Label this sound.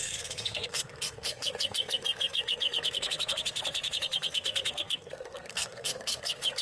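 songbird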